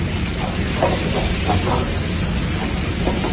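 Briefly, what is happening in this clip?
Squid rings frying in hot fat in a frying pan, sizzling steadily, while a wooden spoon stirs them, knocking and scraping against the pan at irregular moments.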